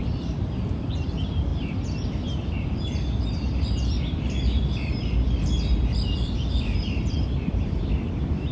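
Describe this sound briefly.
Small birds chirping and twittering in many short calls, busier in a few spells, over a steady low rumble.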